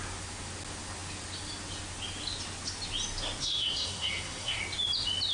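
Small birds chirping in the background: a run of short, quick, falling chirps that starts about two seconds in and grows busier near the end, over a faint steady low hum.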